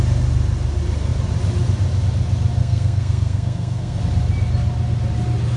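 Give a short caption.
Freight train passing close by, hauled by Kansas City Southern diesel locomotives: a steady low rumble of engines and rolling wheels that carries on as covered hopper cars roll past.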